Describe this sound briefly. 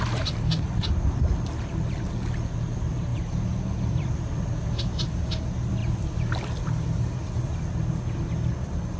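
Small splashes and sloshes of water from a person struggling underwater while hand-fishing for a catfish, over a steady low rumble.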